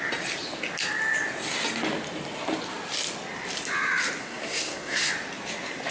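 Fingers mixing rice with mustard hilsa curry on a stainless-steel plate: soft wet squishing and small clicks. Several short calls at about the same pitch sound over it.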